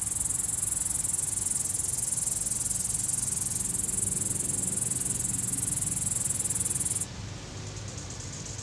Little abandoned airport. Windy day.
Utenos rajono savivaldybė, Utenos apskritis, Lietuva, 12 September